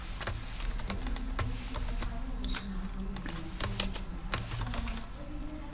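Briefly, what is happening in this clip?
Typing on a computer keyboard: a quick, irregular run of key clicks with short pauses between bursts.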